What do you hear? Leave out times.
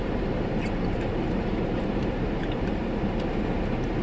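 Steady road and engine noise heard inside a moving car's cabin.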